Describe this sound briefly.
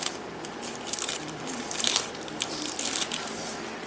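Small board-game cards being handled and looked through by hand: light rustling of card and packaging with a scattering of soft clicks.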